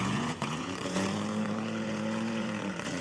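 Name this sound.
buggy engine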